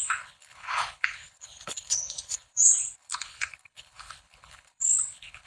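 Baby monkey squeaking: short, high-pitched chirps about every two to three seconds, with softer, lower cries and faint clicks in between.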